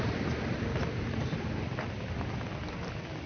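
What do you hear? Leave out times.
Steady rain falling on a city street. A vehicle passes on the wet road.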